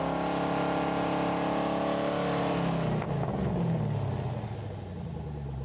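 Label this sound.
car engine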